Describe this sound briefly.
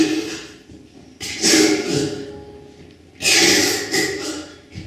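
A woman's breath sounds performed into a handheld microphone.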